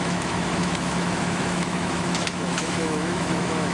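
A fire engine's engine and pump running steadily with a constant low hum, over the rushing hiss of hose streams. Occasional sharp cracks from the burning building.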